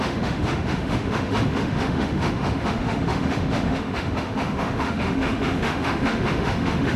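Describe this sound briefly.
Exhaust of NSWGR 36 class steam locomotive 3642 beating in a fast, even rhythm as it works the train, heard from an open carriage window over the rumble of the carriage wheels on the rails.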